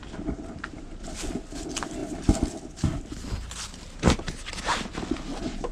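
Footsteps on dry grass and dirt, then irregular knocks, clicks and rustling as a motorbike and a backpack on it are handled.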